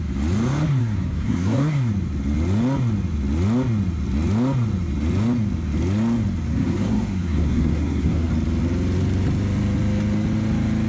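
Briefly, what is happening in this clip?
1975 Kawasaki Z1 900's air-cooled inline four-cylinder engine running cold on choke.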